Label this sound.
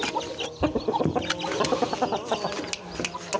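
chicken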